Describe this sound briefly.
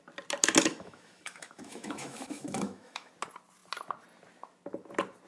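Office chair casters being worked out of and into the plastic star base with hands and a screwdriver: irregular plastic clicks, knocks and scrapes, with a few sharper snaps.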